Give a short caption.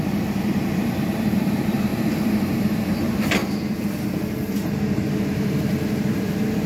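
Diesel engine of a Hitachi amphibious excavator running steadily while it digs, with scattered sharp knocks and clanks from the machine at work.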